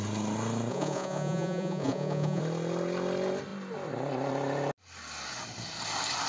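Rally car engine revving hard as it accelerates through the gears, its pitch climbing and dropping at each shift. After an abrupt cut about five seconds in, another rally car passes with a rougher, noisier engine sound.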